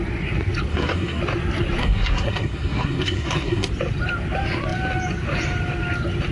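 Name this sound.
bird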